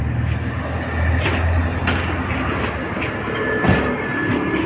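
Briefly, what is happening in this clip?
A motor vehicle passing on a road.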